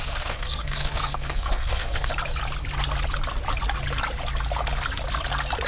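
Water splashing and trickling in many small irregular splashes, over a low steady hum.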